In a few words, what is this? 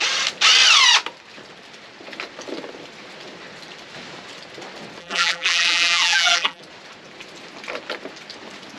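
power drill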